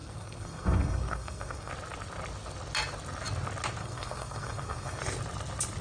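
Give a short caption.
Soup bubbling at a boil in a stainless steel pot while a metal ladle stirs it, clinking sharply against the pot a few times.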